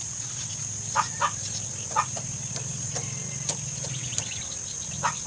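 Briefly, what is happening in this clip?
Backyard outdoor ambience.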